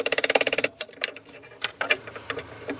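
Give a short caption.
Bench bandsaw cutting a wooden handle blank: a dense hiss of the blade through the wood with a steady high tone.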